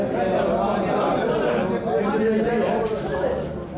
:jaramanah: :abu antars cafe: - eleven